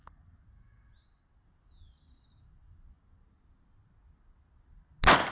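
A single loud pistol shot about four and a half seconds in, sharp and sudden, with a brief echo dying away after it.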